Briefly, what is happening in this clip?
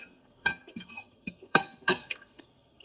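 Close-miked chewing of pizza and salad: wet mouth clicks and crunches from the crust.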